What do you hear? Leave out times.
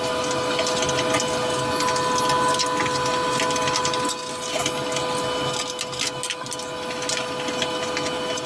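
Steady, even hum of a small electric motor at a fixed pitch, with scattered sharp clicks and knocks as a silicone tube and metal hose fitting are handled.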